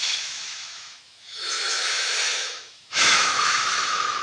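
A man breathing out hard through his mouth three times, each breath lasting about a second and a half, while eating hot, spicy ramen.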